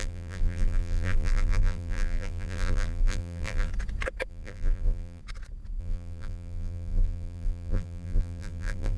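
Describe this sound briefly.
Stiff clear plastic blister packaging being handled and bent open: scattered sharp clicks and crackles at an irregular pace, with small pieces dropped into a glass bowl, over a steady low hum.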